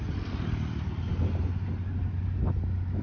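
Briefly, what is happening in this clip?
Heavy diesel construction machinery running with a steady low drone.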